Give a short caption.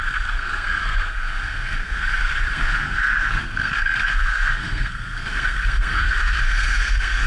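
Skis sliding over packed snow with a steady hiss and wind rumbling on the GoPro's microphone.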